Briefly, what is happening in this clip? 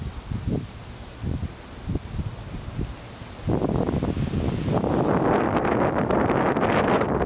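Wind gusting on the microphone, with leaves rustling in the breeze.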